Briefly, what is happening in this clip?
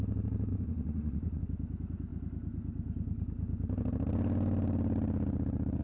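Triumph Scrambler 1200 XC's 1200 cc parallel-twin engine running under way at low city speeds.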